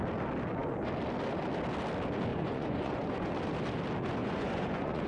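Wind buffeting the camera microphone: a steady, dense rumble of noise.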